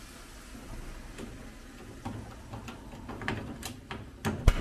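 Irregular light clinks and taps of a metal fork against a sauce bowl and the stainless steel skillet as sauce is scraped into the pan, over a faint sizzle from the low flame. The clinks come more often and louder toward the end.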